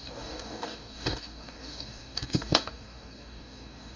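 Plastic case of a fence charger being handled and set down on a workbench: a single knock about a second in, then a quick run of three or four knocks near the three-second mark, the last one the loudest.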